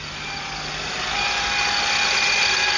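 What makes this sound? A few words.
car engine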